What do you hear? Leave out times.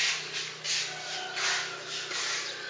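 Outdoor ambience of birds chirping.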